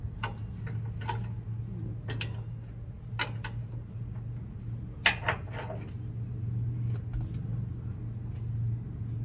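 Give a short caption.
Hand tools clicking and knocking against a rear brake line fitting as it is loosened, in scattered sharp knocks.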